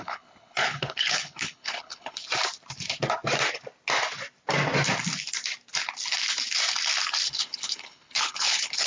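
Cardboard of a hockey card box and its plastic-wrapped pack being handled and opened: quick bursts of crinkling, rustling and tearing with small clicks, busiest in the second half.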